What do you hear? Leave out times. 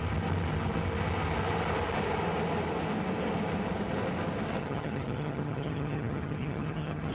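Antares 230 rocket's first-stage engines firing at liftoff: a loud, continuous rushing noise with a deep low rumble.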